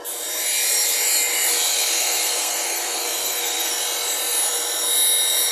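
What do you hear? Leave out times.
Bench grinder wheel grinding the bevel of a small skew chisel held flat on the tool rest.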